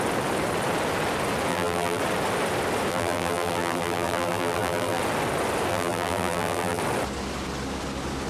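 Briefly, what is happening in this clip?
Helicopter noise with no speech: a steady engine hum with several held tones.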